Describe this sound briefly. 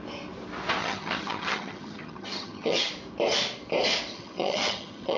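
Steam iron being worked over paper on an ironing board: a run of short, irregular hisses and rustles as the iron glides, puffs steam and the paper is shifted about.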